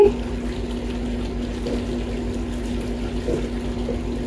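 Two short louder sounds right at the start, then a steady hum with faint small clicks of kitchen scissors snipping pepperoncini peppers into rings.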